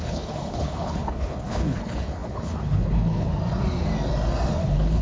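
Car on the move heard from inside the cabin: a steady low road and engine rumble under a wide hiss, growing louder about halfway through.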